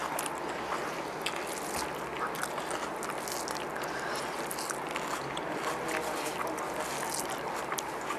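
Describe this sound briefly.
Two people eating chicken biryani with their hands off banana leaves: chewing, with scattered small clicks and smacks over a steady low hiss.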